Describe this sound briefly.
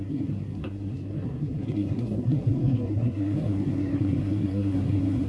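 Steady low machinery rumble and hum, with a few faint ticks scattered through it.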